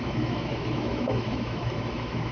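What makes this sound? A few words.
ice cream scoop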